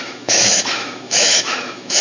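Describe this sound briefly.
A dog reverse sneezing: forceful, noisy inhalations through the nose, two single ones early.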